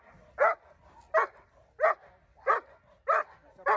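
A Dobermann barking in a steady rhythm, about seven short barks evenly spaced at roughly one every two-thirds of a second. It is a protection dog barking at a decoy to guard its handler.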